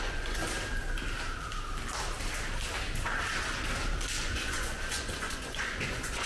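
Footsteps on a debris-strewn concrete floor, a step roughly every half second to a second.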